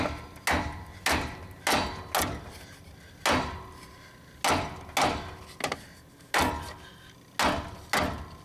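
Claw hammer striking a wooden block held against a Bearing Buddy, driving it into a boat trailer's wheel hub: about fourteen sharp blows at an uneven pace, roughly one or two a second with short pauses, each followed by a brief ring.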